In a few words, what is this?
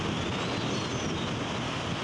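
wind noise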